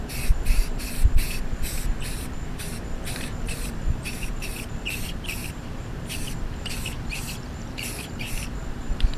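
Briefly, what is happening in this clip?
Aerosol spray-paint can being shaken.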